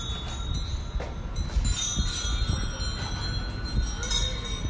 Soundscapes > Urban
Bells at Golden Buddha Temple, Bangkok, Thailand (Feb 22, 2019)
Ambient recording of bells at the Golden Buddha Temple in Bangkok. Resonant tones and subtle surrounding temple ambiance.
ambient, Bangkok, bells, Buddha, Golden, metallic, object, ringing, spiritual, temple, Thailand